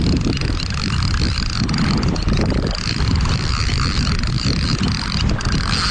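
Wind buffeting the microphone in a loud, steady rumble, over a thin, steady high-pitched hiss.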